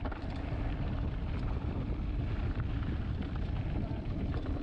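Wind buffeting the microphone and mountain bike tyres rolling fast over a dirt and gravel trail on a descent, with a steady rumble and scattered small clicks and rattles from the bike.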